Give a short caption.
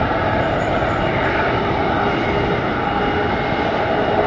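Beechcraft King Air B200's twin Pratt & Whitney PT6A turboprops at takeoff power during the climb-out: a steady propeller drone with a few thin whining tones.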